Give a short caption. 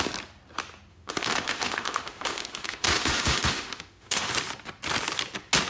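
Paper takeout bag crinkling and rustling as it is gripped and opened, in repeated loud crackling bursts with short pauses between them.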